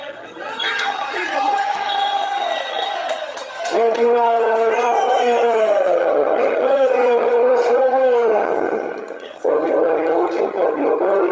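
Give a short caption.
Voices shouting and cheering in long, loud yells that slide up and down in pitch, celebrating a goal just scored.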